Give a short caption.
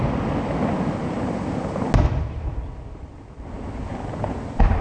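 Aerial firework shells bursting one after another, about twenty sharp bangs at irregular intervals over a rushing hiss.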